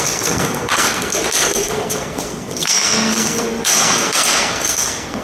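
Drill rifles being slapped, caught and snapped into position during a two-person exhibition drill routine: about six sharp strikes at irregular intervals, each ringing briefly in a large gym hall.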